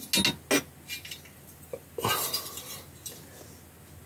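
A sheet of graph paper rustling as it is handled and pressed flat by hand: a few short, crisp rustles in the first second, then a softer rustle a little after two seconds in.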